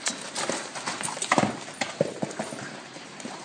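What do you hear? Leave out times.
Hoofbeats of a ridden horse cantering on sand arena footing: a run of dull, uneven thuds.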